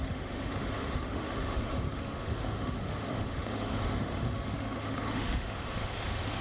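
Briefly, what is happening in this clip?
Wind buffeting the microphone in a steady low rumble, with the catamaran's engine running underneath.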